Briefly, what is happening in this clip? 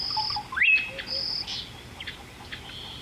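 Wild birds calling.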